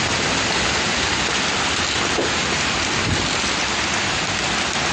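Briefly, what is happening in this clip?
Rain falling steadily, a constant hiss with scattered drop taps.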